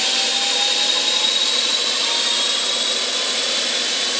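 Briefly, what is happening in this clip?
Eurocopter EC135 air-ambulance helicopter's turbine engines running on the ground: a steady, loud engine and rotor noise.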